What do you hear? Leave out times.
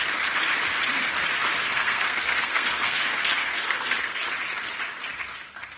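A large audience applauding.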